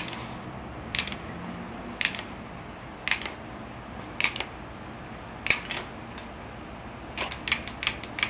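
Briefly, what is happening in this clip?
Sharp metallic clicks and clinks of kitchen utensils against iron taiyaki molds, scattered one at a time.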